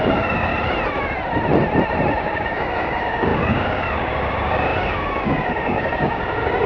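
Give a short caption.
Adventure motorcycle engine revving up and down over and over as the bike is ridden through ruts, with wind noise on the microphone and occasional thumps.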